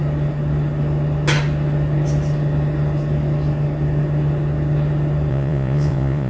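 Steady low hum of room tone, with a single soft click about a second in.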